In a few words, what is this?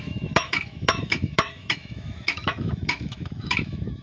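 hammer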